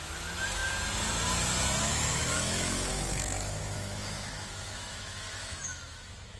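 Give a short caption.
Off-road truck engines revving and easing off over and over, their pitch climbing and dropping.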